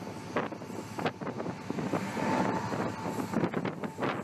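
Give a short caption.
Passenger train hauled by a Class 67 diesel-electric locomotive on the move, heard from an open coach window: steady running noise with clatter and knocks from the wheels on the track.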